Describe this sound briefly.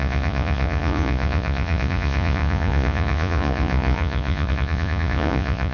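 Diesel engine of a Same tractor running steadily close by, with an even chugging beat, as the tractor slowly reverses with a trailer.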